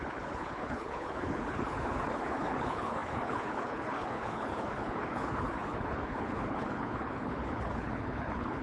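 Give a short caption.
City street traffic ambience: a steady hum of road noise.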